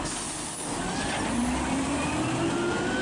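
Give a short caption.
Peterbilt 320 automated side-loader garbage trucks working.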